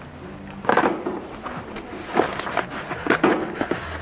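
Cardboard box being cut open with a folding pocket knife and its flap pulled up: scattered short taps, scrapes and cardboard rustles.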